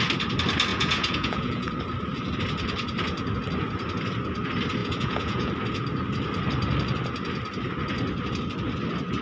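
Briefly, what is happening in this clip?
Passenger train coach running along the track, heard at the coach window with rushing air, and a steady high tone throughout.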